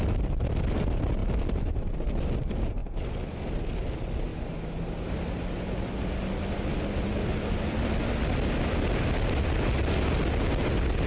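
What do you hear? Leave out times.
Heavy wind buffeting a camera mounted outside a car's window at track speed.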